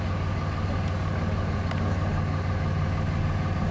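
Car engine running steadily as the car rolls slowly along, heard from inside the cabin as a low, even hum. A brief click about two seconds in.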